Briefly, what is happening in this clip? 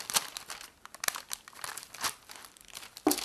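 Parchment paper crinkling and rustling as it is wrapped around a cream-filled roll cake, in several bursts.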